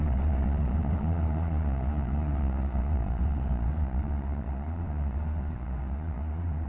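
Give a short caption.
Two BNSF diesel locomotives running light, without cars, moving away down the track: a low engine drone and wheel-on-rail noise that fade steadily as they recede.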